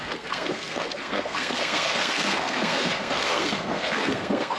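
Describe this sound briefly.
Shallow sea water splashing and wind buffeting the microphone as someone wades through the water.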